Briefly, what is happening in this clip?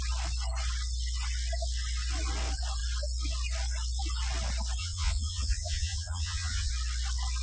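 Steady low electrical mains hum, with no speech heard.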